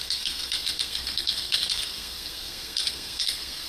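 Typing on a computer keyboard: a quick run of keystrokes for about a second and a half, a pause, then a few more keystrokes near the end.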